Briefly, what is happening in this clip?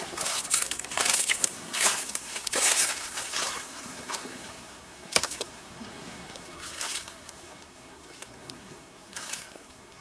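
Shallow seawater lapping and splashing among shoreline rocks, with a person wading and working his hands in it.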